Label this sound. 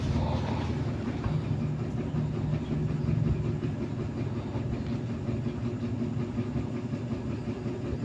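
machine hum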